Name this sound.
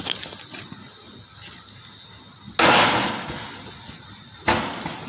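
tandoor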